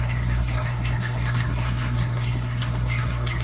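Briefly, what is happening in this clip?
Aquarium filter running: a steady low hum with water trickling and dripping.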